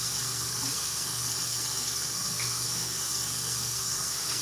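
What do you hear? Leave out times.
Bathroom sink tap running steadily, the water falling into the basin over a rabbit being washed, with a steady low hum underneath.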